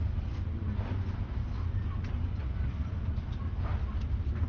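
Steady low rumble of street traffic, with a few light clicks and faint voices over it.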